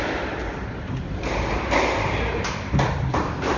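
A squash ball being struck and hitting the court walls: a series of sharp knocks with an echo, coming quicker near the end.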